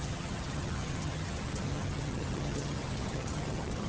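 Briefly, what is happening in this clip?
Steady rain with rolling thunder.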